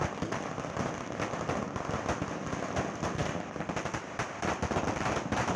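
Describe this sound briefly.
A 1000-wala firecracker string going off: a rapid, unbroken volley of small bangs that starts suddenly and keeps going.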